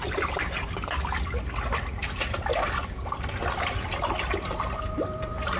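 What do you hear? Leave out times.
Water lapping and sloshing against a quay wall and boat hull, with many small, quick splashes and trickles.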